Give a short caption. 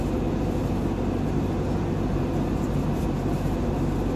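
Airplane cabin noise in flight: the steady, even drone of engines and airflow, deep and unchanging.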